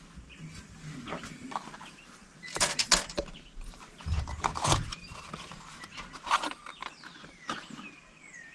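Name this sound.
handling noise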